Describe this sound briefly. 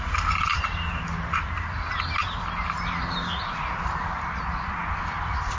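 Birds calling and chirping.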